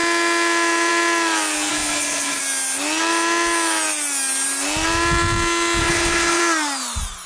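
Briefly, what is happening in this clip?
Dremel rotary multitool with a cut-off wheel whining steadily at speed setting 8, cutting through a copper car cable clamped in a vise.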